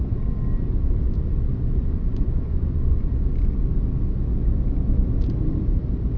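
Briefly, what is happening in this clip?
Steady low rumble of tyre and engine noise inside a moving car's cabin, with a few faint ticks scattered through it.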